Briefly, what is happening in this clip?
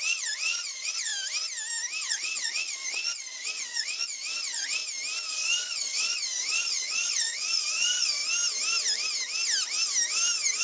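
Handheld electric planer running and cutting plywood edges, its motor pitch sagging and recovering as the blade bites.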